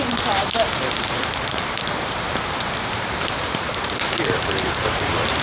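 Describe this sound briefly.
A forest stream rushing over rocks, a steady even noise.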